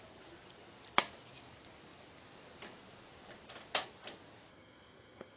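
Sharp metal clicks from the steel parts of a Mauser C96 locking frame being worked by hand as the coupling is removed. One loud click comes about a second in, then a few smaller clicks, and a cluster with another loud one around three and a half to four and a half seconds in.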